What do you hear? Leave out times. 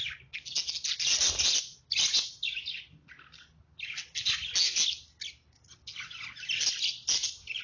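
Pet budgerigars chirping in rapid, high-pitched bursts, one after another with short pauses between them, broken by a couple of sharp clicks.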